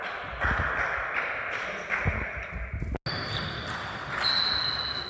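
A table tennis rally: the ball clicking on the table and the bats in a steady rhythm, about two to three hits a second, over a steady hiss. After a brief dropout a short high ringing tone sounds near the end.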